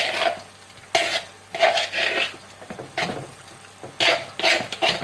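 Metal spoon stirring crab meat and king prawns into sweet chilli sauce in a plastic mixing bowl, in repeated short strokes.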